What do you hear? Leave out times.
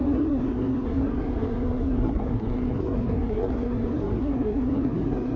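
Aprilia RSV4 RF's V4 engine through an SC-Project CRT exhaust, cruising at a steady pitch under wind noise on the microphone. A few times the engine note briefly dips and resettles at a slightly different pitch.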